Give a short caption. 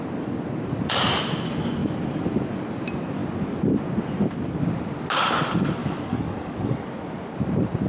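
Baseball bat hitting pitched balls in batting practice.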